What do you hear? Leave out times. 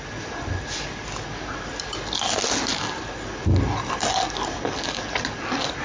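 A person biting into a crispy fried potato-and-onion pakora and chewing it: crisp crunches.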